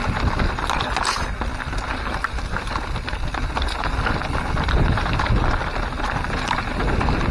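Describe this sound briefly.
Mountain bike ridden along a rough dirt singletrack: wind rushing over the camera microphone, tyres crunching on gravel and the bike rattling over bumps, with many small clicks and knocks.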